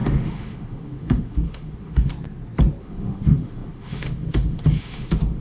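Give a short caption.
Typing on a computer keyboard.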